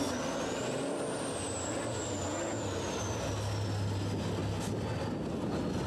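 Six-wheel-drive off-road trial truck's diesel engine working hard under load as the truck climbs a steep dirt slope, with a high whistle that rises about a second in and then slowly falls away.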